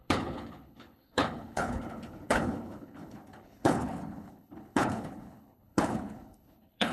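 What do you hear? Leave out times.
Hammer blows on a corrugated metal roofing sheet lying on the ground, flattening the bent sheet.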